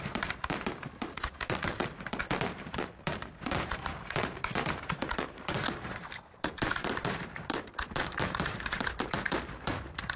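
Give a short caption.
Fireworks display.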